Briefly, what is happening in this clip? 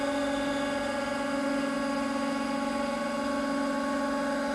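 150-ton hydraulic press running with a steady hum as its ram crushes a steel hex nut flat under a load that rises to about 66 tonnes.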